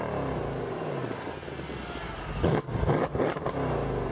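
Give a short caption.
2014 Mercedes E63 AMG S twin-turbo V8, parked and revved through open exhaust cutouts.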